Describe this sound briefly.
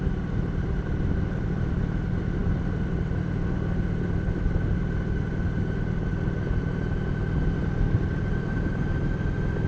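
Cruiser motorcycle engine pulling away and accelerating, its pitch rising.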